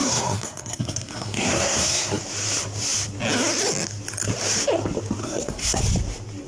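Zipper on a fabric toiletry bag being pulled in several short runs, with handling and rustling between them.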